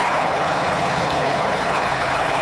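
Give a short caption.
A 2017 Harley-Davidson Street Glide Special's Milwaukee-Eight 107 V-twin being started. A click and a faint thin whine come first.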